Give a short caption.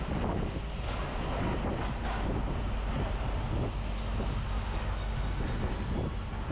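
Wind buffeting the microphone over a steady low rumble of road traffic.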